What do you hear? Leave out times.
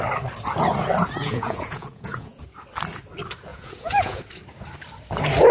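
Several dogs playing rough, with scattered barks and yips and the scuffle of their paws.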